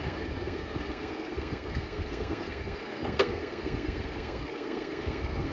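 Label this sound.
fridge magnet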